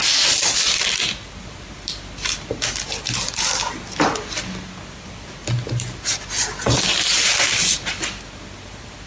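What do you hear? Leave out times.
Kitchen knife cutting through a layered dough disc and scraping the parchment paper beneath it on a wooden board.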